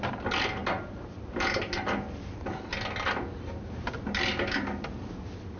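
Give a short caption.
Hand ratchet wrench with a 19 mm socket clicking in quick runs on its back-strokes, with short pauses between runs, as bumper bracket bolts are tightened down.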